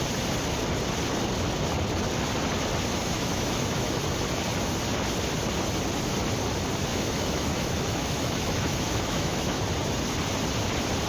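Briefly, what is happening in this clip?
Loud, steady rush of wind over the microphone of a motorcycle at highway speed, about 85 to 110 km/h.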